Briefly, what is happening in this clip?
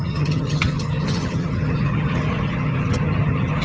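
GAZelle Next minibus with an Evotech engine driving, heard from inside the passenger cabin: a steady low engine and road rumble with a few faint clicks.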